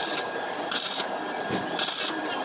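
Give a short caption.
Stick arc welder tack-welding the e-rickshaw's steel body to its chassis.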